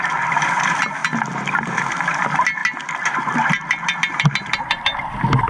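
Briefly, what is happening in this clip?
Underwater sound of scuba divers' exhaled bubbles gurgling up in bursts, over a steady hiss and crackle of the water.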